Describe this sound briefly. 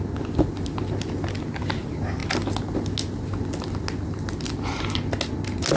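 A plastic toy box being opened.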